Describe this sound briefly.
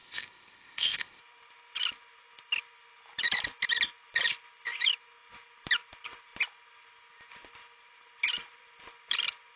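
Brittle, bony pieces of braised food being pulled and broken apart by hand, giving irregular short crackles and snaps with brief pauses between them.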